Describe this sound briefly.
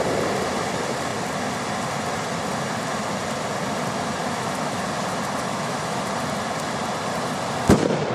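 Bundle of Jorge Bengal flares burning with a steady, loud hiss, broken by two sharp bangs.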